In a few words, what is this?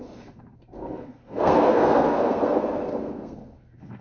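paint spinner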